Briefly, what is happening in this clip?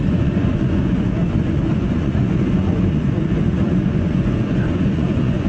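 Steady jet engine and airflow roar heard inside the cabin of a Boeing 707, descending on approach with its flaps extended.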